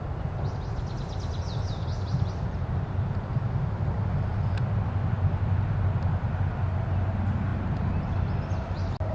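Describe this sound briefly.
A steady low rumble throughout.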